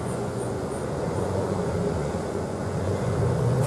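Steady low rumble of town traffic heard through the room, with a faint even background hiss.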